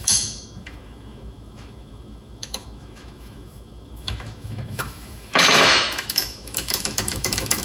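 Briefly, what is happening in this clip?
Metal parts and tools being handled at a stopped mini lathe, as the workpiece is taken out of the chuck and turned around: scattered clicks, taps and clanks with soft scraping in between.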